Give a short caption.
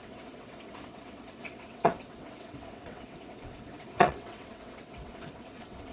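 Dishes, pots and utensils clinking in a kitchen.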